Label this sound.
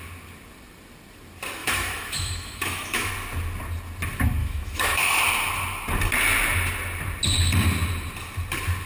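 squash ball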